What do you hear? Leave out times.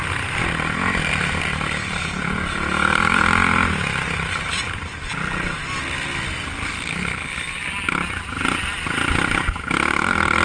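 Motocross bike engine heard from a camera on its handlebars, revving up and dropping back again and again as the throttle is opened and closed over the track. A few sharp knocks cut in along the way.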